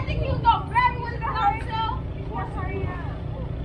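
Indistinct voices talking, over a steady low rumble.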